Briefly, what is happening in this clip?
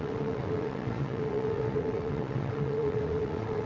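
Amtrak Piedmont passenger train rolling with a dense rumble as it slows for a station stop.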